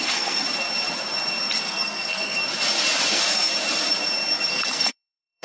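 Outdoor background noise: a steady high-pitched whine over a broad hiss, with a few faint knocks and a swell of hiss midway. The sound cuts out completely for about half a second near the end.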